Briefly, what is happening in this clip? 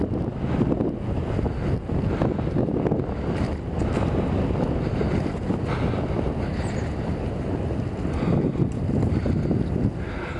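Wind rushing over a helmet camera's microphone on a moving mountain bike, with scattered small knocks and rattles.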